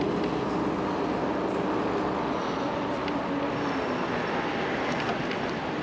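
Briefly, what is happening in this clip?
Steady riding noise from an e-bike under way: wind rushing over the microphone mixed with tyre and road noise, with no sharp events.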